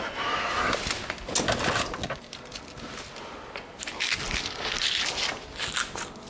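Papery crinkling and rustling with scattered small clicks and taps, from hands handling food or its wrapping.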